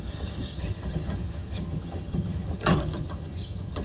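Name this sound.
wire cutting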